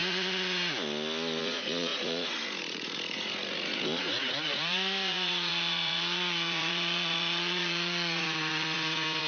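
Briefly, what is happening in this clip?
Stihl MS 391 two-stroke chainsaw at high revs cutting through hardwood limbs.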